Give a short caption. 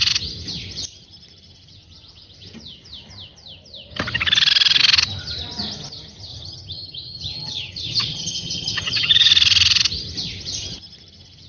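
Crescent-chested babbler (tepus pipi perak) calling.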